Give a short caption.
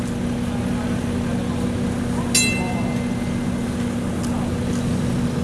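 Steady street hum from a TTC streetcar and traffic.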